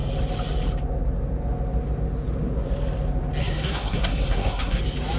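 Boat engine running steadily with a low rumble, with two stretches of hiss over it, one near the start and one from about three seconds in.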